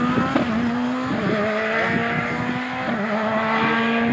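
Škoda Fabia S2000 rally car's engine running at high revs, its note holding a steady high pitch with a few brief dips.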